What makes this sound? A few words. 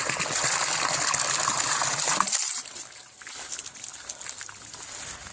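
garden hose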